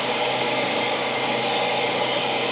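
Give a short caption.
Steady mechanical hum, like a small motor running, with no change in pitch or level.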